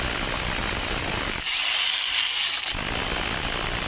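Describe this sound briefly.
Mitsushi electric rotary hammer drill in hammer-drill mode, boring holes into a concrete floor with a masonry bit. It runs in long stretches and stops briefly between holes.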